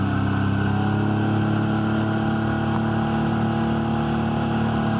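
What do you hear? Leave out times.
Outboard motor of a RIB running at speed over a steady rush of wind and water.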